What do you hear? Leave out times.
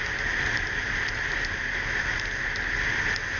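Steady wind and wet-road noise from a vehicle riding in the rain, with scattered raindrop taps on the microphone and a faint engine hum underneath.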